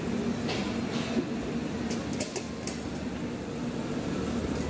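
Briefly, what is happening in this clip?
LHB passenger coaches of an arriving express train rolling past close by.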